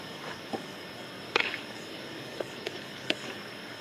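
A few light, sharp knocks and taps from baseball fielding practice, the clearest about one and a half seconds in and another about three seconds in, over a quiet outdoor background with faint bird chirps.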